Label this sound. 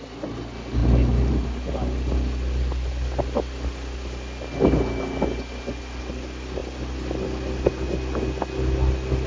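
boat motor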